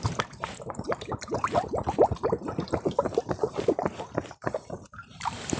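Plastic jug being filled with river water, gurgling and glugging in a rapid run of pops, with a brief lull about four and a half seconds in.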